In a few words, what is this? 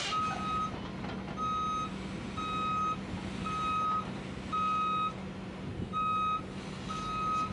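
excavator travel alarm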